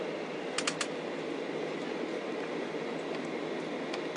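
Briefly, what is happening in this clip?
Steady rumble of an airliner cabin while the plane taxis on the ground, heard from inside the cabin. A few light clicks come through it.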